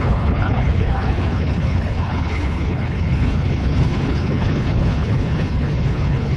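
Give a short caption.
Steady low rumble of a Mitsubishi Colt Galant sedan's engine and road noise, heard from inside the cabin as it drives slowly along a street.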